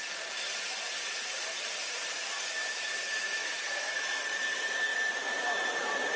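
Band saw machine running: a steady high whine over an even hiss, growing a little louder in the second half.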